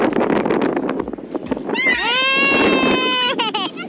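A boy's long, high-pitched yell, starting about halfway through and held steady for about a second and a half before wavering and breaking off. Before it, irregular rustling noise.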